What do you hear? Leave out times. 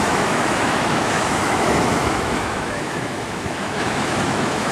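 Ocean surf.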